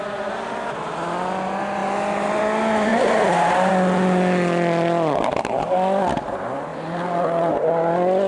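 Ford Focus WRC rally car's turbocharged four-cylinder engine at high revs, passing close by. The revs climb and hold, then drop sharply about five seconds in with a burst of crackles as the driver lifts off, and climb again.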